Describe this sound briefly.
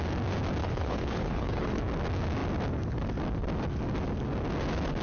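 Wind rushing over the microphone of a camera carried on a moving mountain bike.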